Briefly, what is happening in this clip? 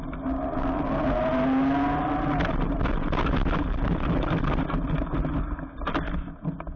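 Electric bike ridden through deep snow.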